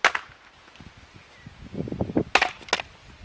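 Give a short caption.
Gränsfors Bruks splitting maul striking and splitting firewood on a chopping block: a series of sharp cracks of steel into wood.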